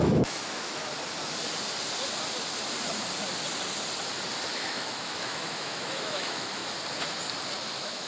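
A fast river rushing with a steady, even noise. It opens with a loud low rumble that cuts off abruptly about half a second in.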